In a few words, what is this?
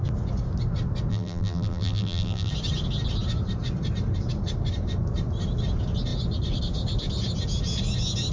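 animal calls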